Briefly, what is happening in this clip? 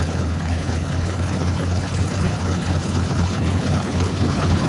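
Kubota rice combine harvester running steadily while it cuts.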